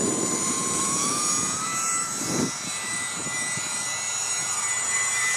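High whine of ultra-micro electric RC planes' motors and propellers; the tone climbs in pitch about half a second in as the throttle comes up for takeoff, then wavers up and down as the planes fly. Brief low rushing noise at the start and again about two and a half seconds in.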